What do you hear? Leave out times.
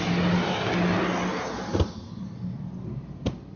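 A motor vehicle passing by.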